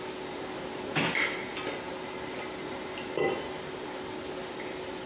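Metal ladle clanking against a stainless steel pot while scooping out candied yams and syrup: a clank about a second in and a louder one about three and a half seconds in, each ringing briefly.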